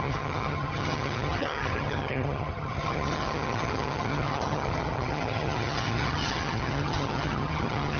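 Steady ambient noise of a large exhibition hall: a low rumble under a wash of indistinct background noise, with one sharp knock a little under one and a half seconds in.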